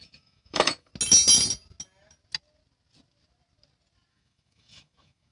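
Metal clinking and rattling: two short loud bursts with a ringing edge about half a second in, from spanners and nuts knocking on the Vespa PX engine's cylinder. Then a few faint clicks and light scrapes as the cast-iron cylinder is worked off its studs.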